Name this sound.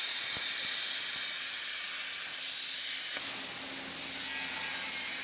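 cutting torch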